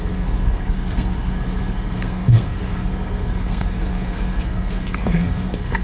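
Steady high-pitched insect trill with a fine, even pulse, continuing without a break, and one soft low thump about two and a half seconds in.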